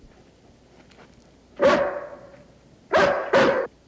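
A large shepherd-type dog barking three times: one bark about two seconds in, then two quick barks in a row near the end.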